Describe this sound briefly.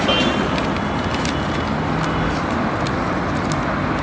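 Steady street traffic noise, an even wash of road sound, with a few faint short clicks on top.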